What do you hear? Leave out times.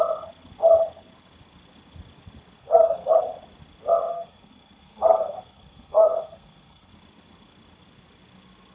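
An animal calling in short, sharp calls, singly and in quick pairs, about a dozen with irregular pauses between them.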